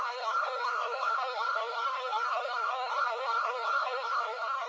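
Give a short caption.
Emergency vehicle siren in a rapid yelp.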